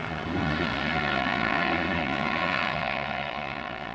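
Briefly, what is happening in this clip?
Heavy diesel lorries and cars passing on a road one after another, their engines and tyres swelling and fading.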